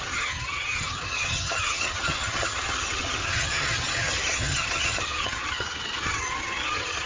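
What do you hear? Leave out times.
Traxxas TRX-4 1979 Ford Bronco RC crawler's electric motor and geared drivetrain whining, the pitch rising and falling with the throttle as it crawls over moist sand.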